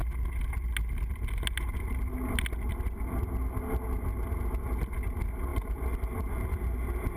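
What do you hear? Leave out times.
Wind buffeting the microphone of a moving GoPro action camera: a loud, steady low rumble, with scattered sharp knocks and rattles as it jolts over the ground.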